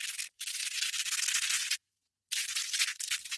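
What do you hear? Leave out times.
Velcro hook tape scratched against loop fabric: a continuous, crunchy, scratchy rasp, high in pitch and full of fine crackle.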